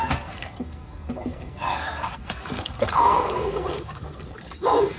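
Water sloshing and trickling as a man moves into a cold-plunge tub, with gasps and a short vocal 'ooh' near the end: his reaction to the freezing water.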